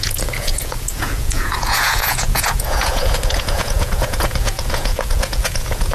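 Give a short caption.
Close-miked mouth sounds of chewing soy-marinated salmon and rice, with many small wet clicks.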